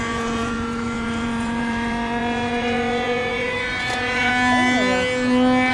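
RC model Messerschmitt Me 163 Komet's motor running at a steady pitch while the plane flies overhead, a constant whine with many overtones.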